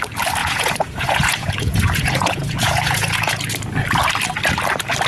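Water splashing and sloshing in a plastic bucket as a hand swishes and scrubs a small plastic toy bus through it, in quick irregular splashes.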